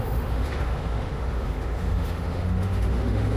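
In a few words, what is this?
vehicle engine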